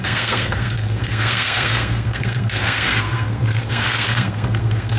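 Bare hands mixing coarse kosher salt, rock salt and baking soda in a glass bowl: a gritty crunching scrape in repeated strokes, about one a second. A steady low hum runs underneath.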